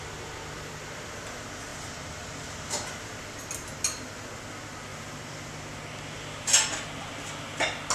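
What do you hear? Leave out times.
Scattered clinks and knocks of metal pots and dishes, a few early.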